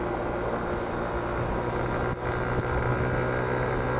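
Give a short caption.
Small motor scooter engine running steadily at cruising speed, with road and wind noise.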